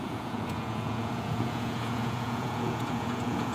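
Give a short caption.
Hyundai 225 LC crawler excavator's diesel engine running steadily while it works.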